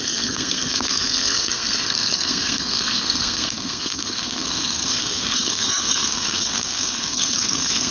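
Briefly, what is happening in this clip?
Battered fish sizzling in oil in a small frying pan over a campfire.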